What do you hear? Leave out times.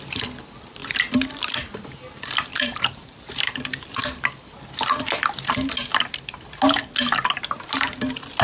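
Clear red slime being squeezed and pressed by hand.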